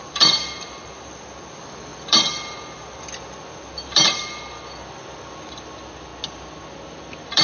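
Level crossing warning bell striking four times, each stroke ringing out and dying away, with uneven gaps of about two to three seconds. It signals that the crossing barriers are about to lower for an approaching train.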